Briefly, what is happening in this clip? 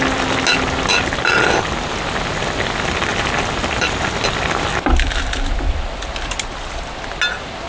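Ramyeon broth boiling and bubbling in a pan on a portable gas burner, with metal chopsticks clicking against the pan several times.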